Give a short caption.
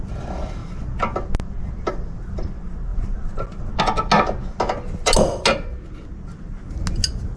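Irregular metal clicks and clinks of an adjustable wrench being fitted and turned on a castle nut, drawing a new tie rod end's stud up into the steering knuckle.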